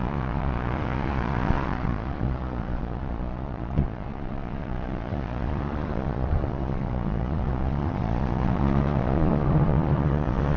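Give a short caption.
Steady road traffic on a wide city arterial road, motor vehicles passing one after another and swelling and fading.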